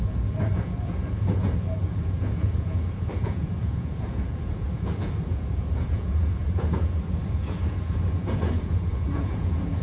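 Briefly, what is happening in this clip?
Hankyu Kobe Line electric train running, heard from inside the car.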